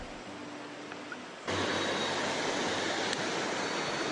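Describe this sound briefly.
Shallow rainforest stream running over rocks.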